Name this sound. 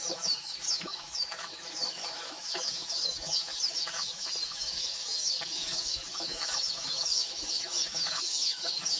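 wildlife chorus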